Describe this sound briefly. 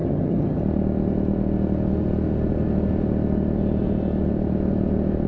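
Honda CBR150R's single-cylinder engine running steadily under way, heard close up from the bike.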